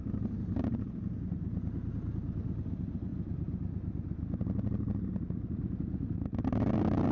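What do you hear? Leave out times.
Triumph Scrambler 1200 XC's 1200 cc parallel-twin engine running under way.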